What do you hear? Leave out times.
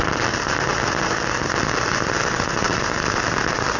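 Flux-core wire-feed welding arc crackling and sizzling steadily.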